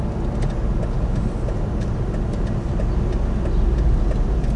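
Car cabin noise while driving slowly through town: a steady low rumble of engine and tyres on the road, with a few faint light ticks.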